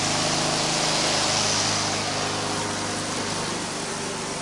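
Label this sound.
lawn mower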